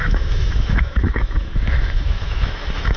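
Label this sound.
handling noise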